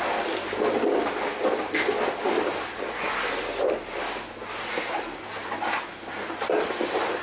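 Clothing rustle and scattered clicks as a bomber jacket and a chain-strap shoulder bag are put on and adjusted, with one louder click about six and a half seconds in.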